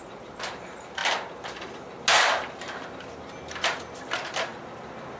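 Hand pop-rivet gun squeezed on a 1/8-inch blind rivet: a few light clicks, then one loud sharp snap about two seconds in as the mandrel breaks off and the rivet sets, followed by a few lighter clicks.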